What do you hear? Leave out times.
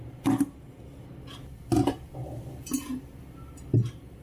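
Wooden spatula knocking and scraping in a nonstick frying pan and a small stainless steel bowl clinking against the pan, a string of sharp clanks.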